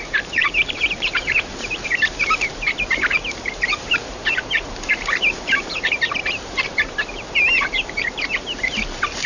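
A flock of young Buff Orpington chickens peeping and chirping: many short high calls overlapping without a break.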